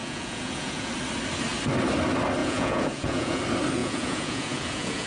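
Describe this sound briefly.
Small homemade turbojet engine running on a test stand.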